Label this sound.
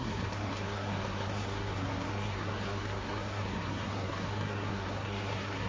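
lawn mower engine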